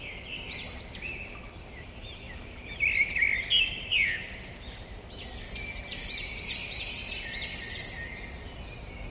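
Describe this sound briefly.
Birds chirping in short phrases of quick high notes.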